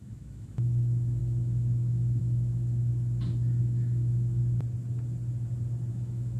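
Steady low machine hum that cuts in abruptly with a click about half a second in and drops a little after a second click.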